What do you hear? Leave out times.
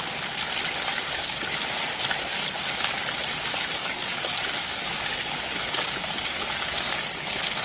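Shallow mountain stream running over a rock bed: a steady rush of flowing water.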